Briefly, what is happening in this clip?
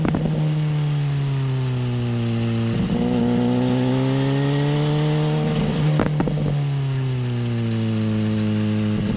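BMW S1000R's inline-four engine pulling and easing off through a run of bends.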